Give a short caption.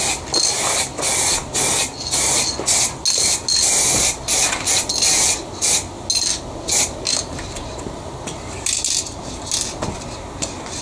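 Spray paint hissing out in many short, quick bursts, as parts are painted.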